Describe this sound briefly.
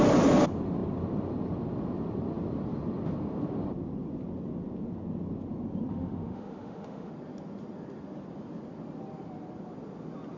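Al Boraq high-speed train (an Alstom double-deck trainset) at a station platform.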